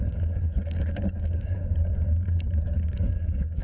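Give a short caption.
Voodoo Bantu hardtail mountain bike descending a rough trail at speed: heavy wind rumble on the camera microphone, with constant rattling and sharp clacks from the bike's frame, chain and tyres striking the ground.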